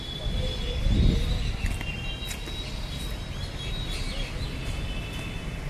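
Outdoor background noise: a steady low rumble that swells louder about a second in, with short high bird chirps over it.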